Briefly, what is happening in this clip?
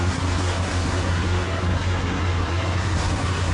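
Steady outdoor ambience: an even hiss over a constant low hum, with no distinct events.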